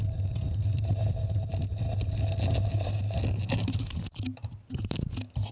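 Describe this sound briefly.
Mountain bike rolling fast downhill on a gravel trail, heard from a camera riding along on the bike or rider: a steady low rumble with gravel crunching and rattling.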